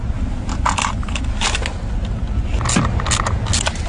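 Hand tools clicking and clinking against metal and plastic as a part is fitted and tightened with a ratchet on an extension. The sound is a series of short, sharp clicks, with a quick run of them about three seconds in.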